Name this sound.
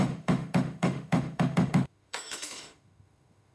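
hammer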